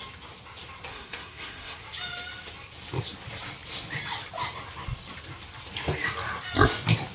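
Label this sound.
pig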